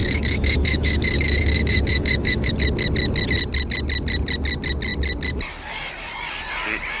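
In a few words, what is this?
bird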